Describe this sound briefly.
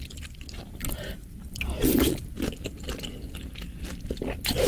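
Close-miked eating sounds: wet chewing of boiled wontons, and a wooden spoon scooping and scraping through spicy broth in a glass dish.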